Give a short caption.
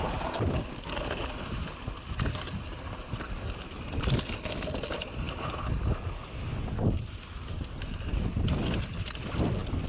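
Mountain bike descending a dirt trail: wind buffeting the action camera's microphone over steady tyre noise, with frequent sharp knocks and rattles as the bike hits bumps.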